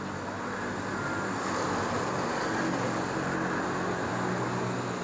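A steady mechanical hum with a rushing noise over it, growing a little louder about two seconds in.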